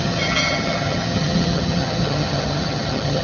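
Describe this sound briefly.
Diesel engines of a JCB 3DX backhoe loader and a Mahindra 575 DI tractor running steadily as the backhoe loads soil into the tractor's trolley.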